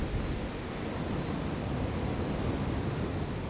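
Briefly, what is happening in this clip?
Sea surf washing on the shore, mixed with wind buffeting the microphone.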